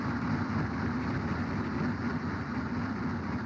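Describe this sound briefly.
Electroacoustic industrial drone.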